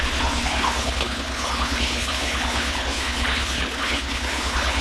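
Steady hiss of kitchen background noise with a low, evenly pulsing hum, and a few faint soft taps as raw chicken tenders are set down on wax paper.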